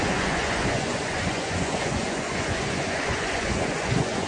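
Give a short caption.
Mountain stream rushing steadily close by.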